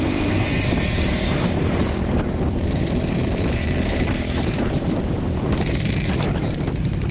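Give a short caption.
Enduro motorcycle engine running loud and continuous while riding, heard close up from on board the bike.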